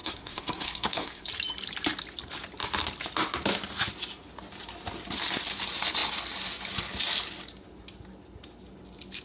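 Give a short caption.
Plastic bag crinkling and rustling as it is handled, in stretches.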